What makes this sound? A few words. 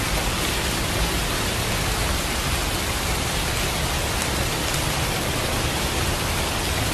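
rain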